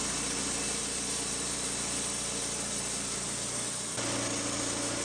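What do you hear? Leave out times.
Homemade band sawmill running steadily, its band blade cutting lengthwise through a large squared log.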